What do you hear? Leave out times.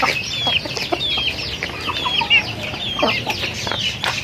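A flock of chickens calling continuously: many quick, high, downward-sliding peeping chirps over fainter low clucks. A few short sharp taps come through.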